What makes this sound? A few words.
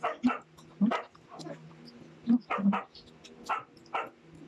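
dog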